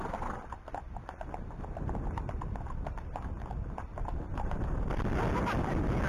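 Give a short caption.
Horses' hooves clip-clopping at a walk on a tarmac road, several horses together.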